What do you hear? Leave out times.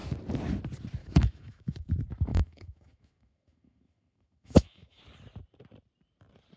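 Handling noise on a phone's microphone: fingers rubbing and tapping the phone, with scattered sharp knocks.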